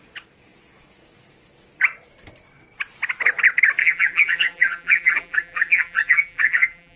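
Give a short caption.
Yellow-vented bulbul singing.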